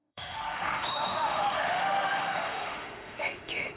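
Ambient sound of a busy gym in a large hall, cutting in suddenly about a third of a second in: a murmur of voices and equipment noise, with a few sharp thuds near the end.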